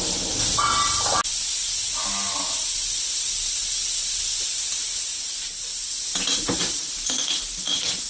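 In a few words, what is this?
lathe chuck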